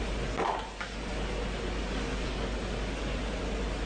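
Olives in tomato sauce simmering in a pan on a gas stove, a soft, steady hiss, with a sharp click about half a second in.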